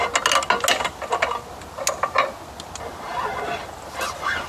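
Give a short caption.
Metal hydraulic hose fittings and quick-coupler ends clinking and rattling as the hoses are handled.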